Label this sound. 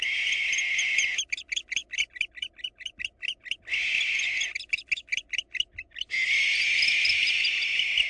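barn owl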